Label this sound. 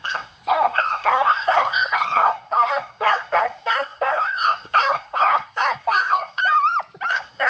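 dog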